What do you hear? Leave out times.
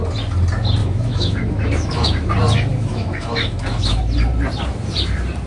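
Aviary birds calling.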